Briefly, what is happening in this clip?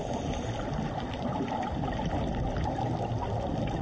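Underwater reef ambience picked up by a camera in its housing: a steady, muffled low rush and bubbling of water, with many short sharp clicks scattered through it.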